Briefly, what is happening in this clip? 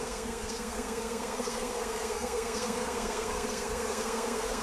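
A honeybee swarm buzzing, a steady drone of many wings from a mass of bees clustered on a hive box.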